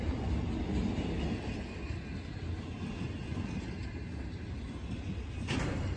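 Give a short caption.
Container freight train wagons rolling past on a curve: a steady rumble of steel wheels on rail.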